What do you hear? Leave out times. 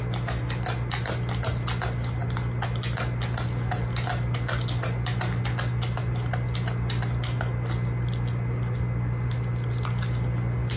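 German shorthaired pointer gnawing a beef soup bone: irregular clicks and crunches of teeth on bone.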